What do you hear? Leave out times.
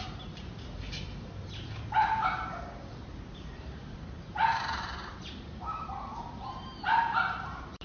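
An animal calling over and over.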